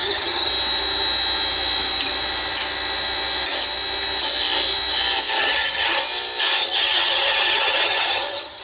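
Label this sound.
wood lathe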